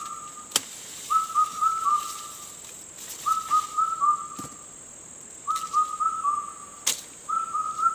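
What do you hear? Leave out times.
About three sharp chops of a machete blade cutting maize stalks.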